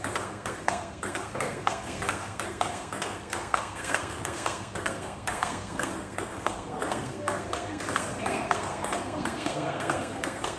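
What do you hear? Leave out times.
Table tennis ball clicking off rubber paddles and the tabletop in a continuous forehand-to-forehand drill: a fast, even run of sharp hits with no break.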